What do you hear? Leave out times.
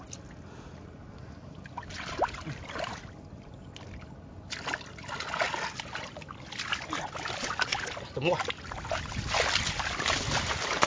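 Splashing and sloshing in shallow muddy water as hands dig and grab at fish in the mud.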